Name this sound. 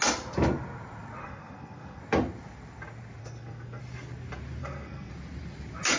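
metal knocks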